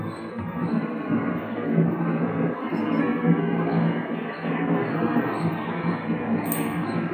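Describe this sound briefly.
Steady low hum and hiss of background noise, with a few faint mouse clicks scattered through it.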